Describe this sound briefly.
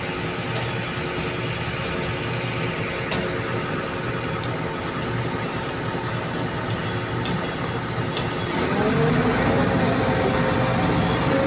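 Diesel engine of a Sumitomo hydraulic excavator running steadily.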